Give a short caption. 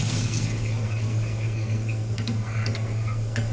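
Small metal spoon stirring espresso in a ceramic cup.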